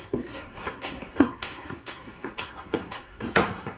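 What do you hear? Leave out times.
Close-miked mouth sounds of a person eating rice and spare ribs by hand: wet chewing and lip smacks, a dozen or so short, sharp clicks at an irregular pace.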